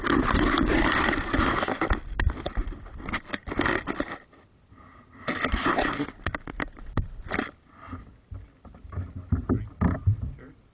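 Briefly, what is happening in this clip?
Kayak being paddled on the water, picked up by a camera on the bow.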